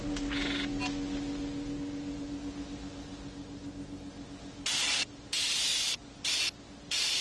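A film computer terminal's data-readout effect: blocks of static hiss that switch on and off abruptly and irregularly, starting about four and a half seconds in, as the computer runs its teleportation analysis. Before the hiss, a low held tone fades away.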